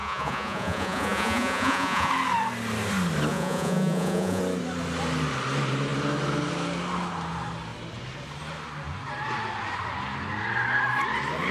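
Drift car's engine revving hard, its pitch rising and falling with the throttle and held high for a few seconds in the middle, over tyres screeching as the car slides sideways through a corner.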